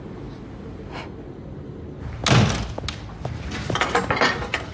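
A door shutting with a heavy thud about halfway through, followed by a run of light clicks and knocks.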